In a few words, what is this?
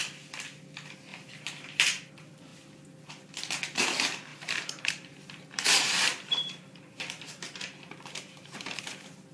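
wrapping paper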